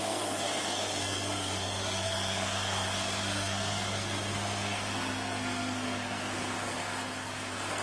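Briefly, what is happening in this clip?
Heavy diesel truck engine pulling hard up a steep grade, a steady low drone. After a cut, quieter traffic passes with a short run of horn toots.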